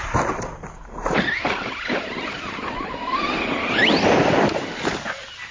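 RC stunt truck's electric motor whining, its pitch rising and falling with the throttle and climbing sharply about three and a half seconds in, over tyres scrabbling on loose gravel and a few sharp knocks as the truck lands.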